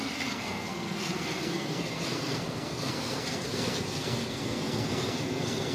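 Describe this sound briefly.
Boeing 737 jet airliner climbing out after takeoff.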